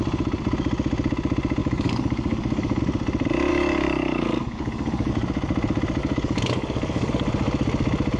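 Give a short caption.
Motorcycle engine running steadily under load, revving up and down in pitch several times, with a few sharp knocks and some clatter.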